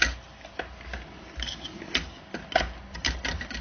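Irregular light clicks and taps from handling an amplifier reverb footswitch's metal switch plate, its housing and wiring during a continuity check.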